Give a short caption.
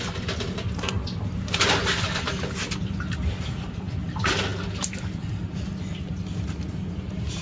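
Live fish splashing in a basin of water and thrashing in a plastic basket.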